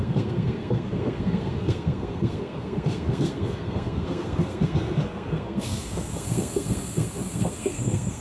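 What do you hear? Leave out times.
12-car MEMU electric train running on the rails, its wheels rumbling and rattling over the track.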